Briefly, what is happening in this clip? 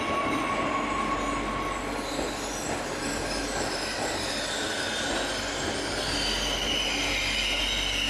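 TER multiple-unit train running into the station and passing close along the platform, its rumble growing steadily louder.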